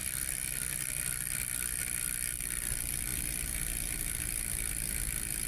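Rear bicycle wheel spinning freely, its Shimano 11-speed freehub buzzing steadily as the pawls click too fast to tell apart, easing off slightly as the wheel coasts. The carbon hub runs on ceramic bearings and spins very freely and smoothly.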